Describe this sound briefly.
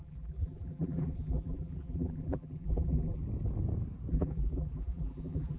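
Wind buffeting the camera's microphone.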